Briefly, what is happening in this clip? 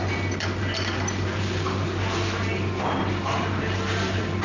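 Chopsticks clicking and scraping against a ceramic rice bowl while eating, over a steady low hum.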